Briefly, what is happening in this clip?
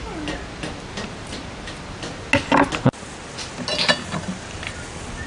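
Kitchen hand-work sounds.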